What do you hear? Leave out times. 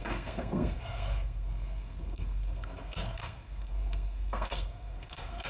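Sharp clicks from a Hampton Bay Minuet II ceiling fan's pull-chain switch, more than a dozen scattered at irregular gaps, over a steady low hum.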